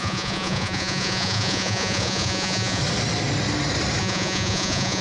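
Large mining haul truck's diesel engine running under way, a loud steady low rumble heard from the operator's deck. A faint high whine joins about a second in.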